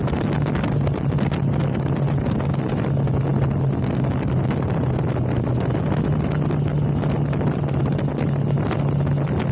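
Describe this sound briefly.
KTM 1290 Super Adventure's V-twin engine running steadily on the move, heard from on board the motorcycle with wind buffeting the microphone.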